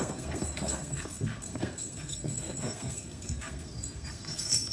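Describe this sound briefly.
A puppy and a dog playing on carpet: faint whimpers and yips among scuffling and soft thumps of paws.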